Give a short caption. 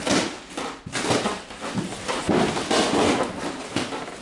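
Styrofoam packing blocks and plastic wrap handled and rubbed while a metal tube is worked free.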